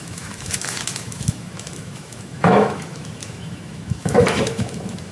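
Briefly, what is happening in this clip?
Firewood being handled and fed into a steel burn barrel: scattered knocks and clunks of sticks being picked up and dropped in.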